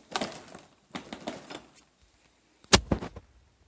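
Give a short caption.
Close handling and movement noise.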